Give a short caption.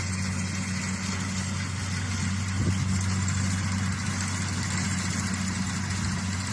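Rice combine harvester's engine running steadily as the machine harvests, a constant low hum with a hiss above it.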